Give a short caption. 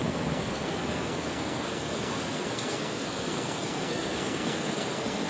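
Steady, even noise of tea-processing machinery running, with no distinct beat or strokes.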